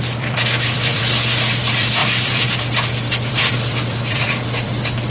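Blue paper towel damp with isopropyl alcohol rubbing back and forth on a laptop's copper heatsink, wiping off old thermal paste, in irregular scrubbing strokes. A steady low hum lies underneath.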